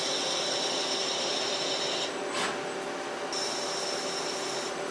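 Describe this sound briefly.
Hwacheon Hi-TECH 230AL CNC lathe turning a titanium bolt.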